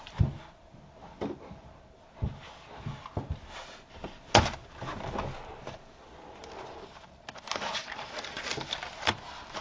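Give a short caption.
Desk handling sounds.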